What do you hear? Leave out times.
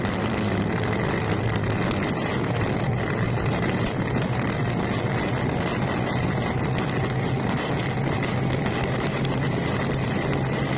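Formula 1 tunnel boat's outboard racing engine running at speed, heard onboard with wind noise on the microphone.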